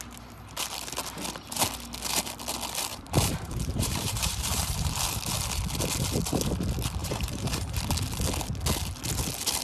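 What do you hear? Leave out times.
Hands unwrapping and crumpling crinkly metallic foil wrapping.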